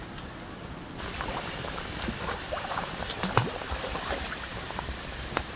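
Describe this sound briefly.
Wood cooking fire crackling and pork curry simmering in a wok on it.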